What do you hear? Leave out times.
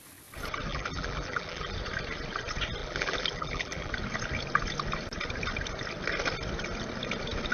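Water from a small waterfall trickling into a rock-lined garden pond, with splashing from a northern cardinal bathing in the shallow water.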